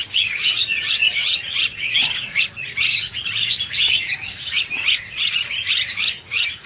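A group of caged young songbirds chirping busily: short high chirps, several a second, overlapping one another without a break.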